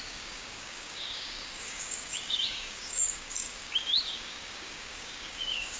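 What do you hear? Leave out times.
Several wild birds singing and calling together: a steady mix of short, high chirps, quick trills and brief whistled glides, overlapping throughout, with a soft background hiss.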